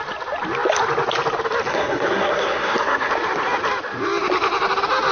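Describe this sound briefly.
King penguin colony calling.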